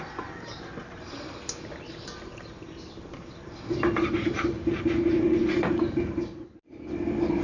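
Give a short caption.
Kitchen knife cutting raw chicken gizzards on a bamboo cutting board, with scattered light knocks of the blade on the wood.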